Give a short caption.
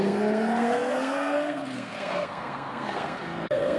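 Sports cars pulling away hard one after another, each engine climbing in pitch and dropping back at every quick upshift, again and again.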